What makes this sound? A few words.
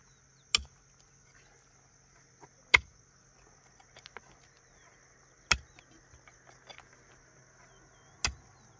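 knocking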